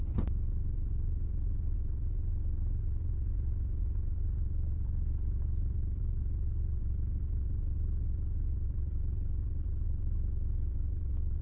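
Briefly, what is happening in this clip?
Car engine idling, heard from inside the cabin.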